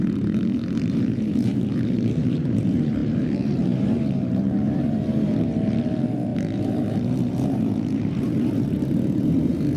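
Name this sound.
motorcycle engine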